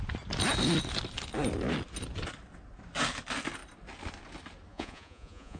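Canvas boat canopy being handled and unfastened: irregular rustling of heavy fabric with a few sharp clicks and knocks, loudest in two bursts in the first half.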